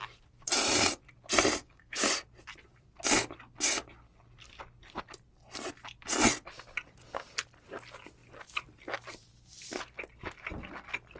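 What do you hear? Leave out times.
Close-miked eating.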